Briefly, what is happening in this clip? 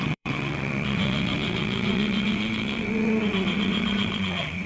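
A steady low engine hum with a constant high-pitched tone above it.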